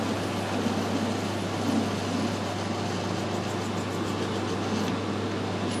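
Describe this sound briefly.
Metal lathe running while a parting tool cuts through brass bar stock, a steady machining noise over the motor's low hum.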